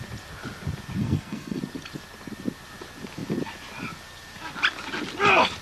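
Wrestlers grappling on a tarp-covered wooden platform: irregular low thuds and scuffs, loudest about one and a half seconds in.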